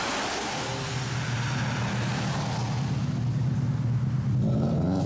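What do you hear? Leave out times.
Performance cars accelerating hard away one after another, their engines revving up and dropping back through the gears.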